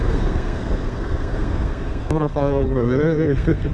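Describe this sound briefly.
Motorcycle engine running steadily at riding speed, under a constant rush of wind noise on the rider's microphone.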